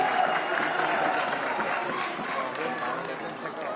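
Audience applause dying away, with the crowd's voices chattering over it.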